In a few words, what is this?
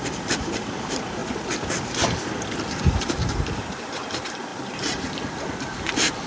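pig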